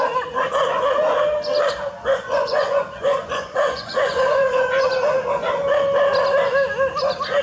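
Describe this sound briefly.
Dog howling.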